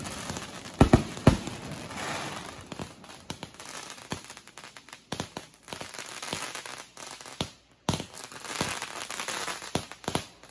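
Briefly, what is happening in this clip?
Fireworks launching from the ground and bursting overhead.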